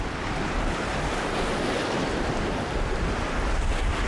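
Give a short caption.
Small sea waves breaking and washing up a sand-and-shingle shore, with wind buffeting the microphone.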